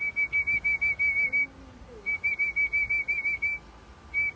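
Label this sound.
whistle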